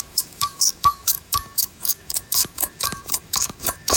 Sound effects > Objects / House appliances
matu sprādzes eņģes / hinge of hair clip
Household objects for sound recognition game
household, item